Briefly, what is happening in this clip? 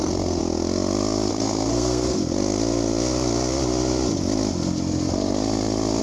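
Enduro motorcycle engine pulling hard along a dirt trail, its pitch rising and falling again and again as the rider speeds up, shifts and backs off, over a steady high hiss.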